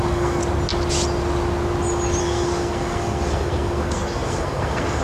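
Outdoor woodland background: a steady low rumble with a faint steady hum, a few short high bird chirps, and a single sharp click about half a second in.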